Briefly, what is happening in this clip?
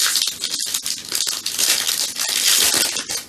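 Trading cards that have stuck together being peeled apart.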